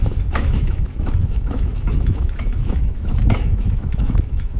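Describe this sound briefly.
Pony in harness trotting with a light two-wheeled cart over a grass track: hoofbeats under a steady low rumble from the wheels, with frequent clicks and knocks from the cart and harness.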